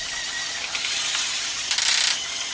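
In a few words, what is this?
toy excavator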